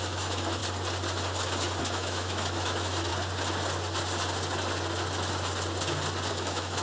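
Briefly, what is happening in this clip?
Road milling machine running steadily: a constant engine hum under a broad, noisy rumble.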